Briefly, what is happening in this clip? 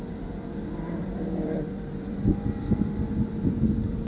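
Steady low rumble and a constant hum inside a parked car's cabin.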